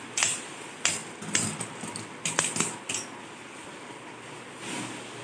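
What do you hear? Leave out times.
Two Beyblade Burst spinning tops clashing inside a plastic stadium.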